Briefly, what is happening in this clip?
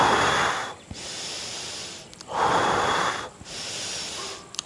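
A man breathing slowly and rhythmically in a yogic breathing exercise.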